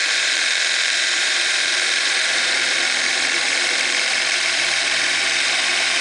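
End mill on a CNC-converted Optimum BF20L milling machine cutting aluminium plate, a steady, loud, high-pitched cutting noise with the spindle running.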